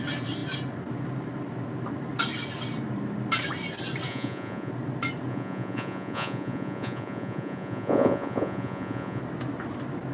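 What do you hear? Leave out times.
Metal spatula clinking and scraping against an iron wok over a steady low hum.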